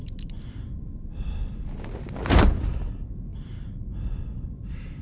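A man panting heavily after exertion, with several ragged breaths in a row over a low steady rumble. A single heavy thud comes about two seconds in.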